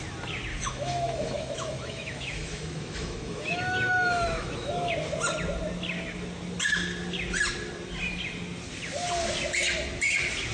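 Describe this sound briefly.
Infant long-tailed macaque crying: many short, sharp high squeals.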